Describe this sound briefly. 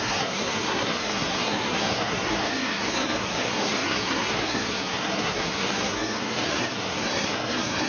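Urami Falls: a waterfall's water falling and splashing onto rock, a steady, even rush.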